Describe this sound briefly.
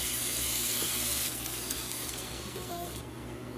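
Duck meat and vegetables sizzling in a frying pan.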